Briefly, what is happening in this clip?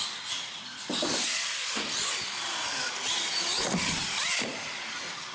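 Radio-controlled monster truck driving on a concrete floor: its motor whine rises and falls with the throttle over the tyre noise.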